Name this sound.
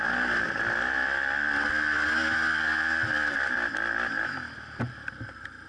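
ATV engine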